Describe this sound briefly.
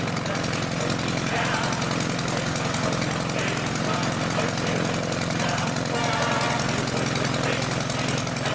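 Small piston aero engine of the Port Victoria PV8 Eastchurch Kitten replica running steadily on the ground, a loud, even buzz with no change in speed.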